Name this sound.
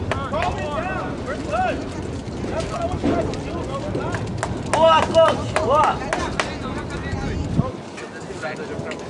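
shouting voices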